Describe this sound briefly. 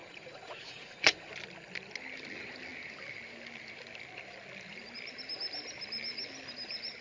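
Water lapping around a small boat, with birds chirping in trills in the background.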